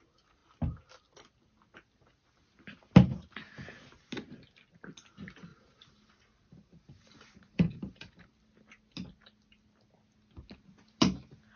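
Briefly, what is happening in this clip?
Two people chewing mouthfuls of pasta in tomato sauce, with scattered sharp clicks of metal forks against plastic bowls.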